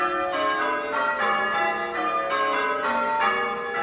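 Church tower bells rung in changes, struck one after another in quick succession so that the notes overlap and ring on.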